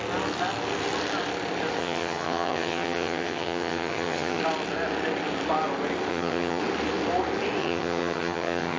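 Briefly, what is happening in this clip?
A pack of Bandolero race cars running laps together, their small single-cylinder Briggs & Stratton engines making a steady, continuous drone. Faint voices are heard over it.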